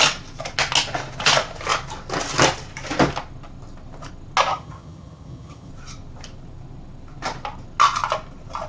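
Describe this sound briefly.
A cardboard box of hockey cards being opened and its packs and cards handled: irregular clicks, taps and rustles.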